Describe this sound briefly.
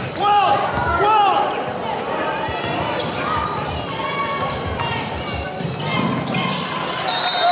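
Basketball game in a gymnasium: a ball bouncing on the hardwood court and sneaker and play noise throughout.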